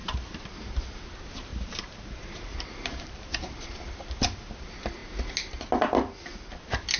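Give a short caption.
Handling noises of a small adjustable wrench and its leather wrapping being worked by hand: scattered small metal clicks and clinks, taps on a wooden board and rustling leather.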